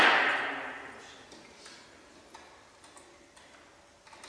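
A loud knock on wood that rings out and fades over about a second, followed by a few light taps and clicks, from hand-tool work on a wooden boat's keel and frame.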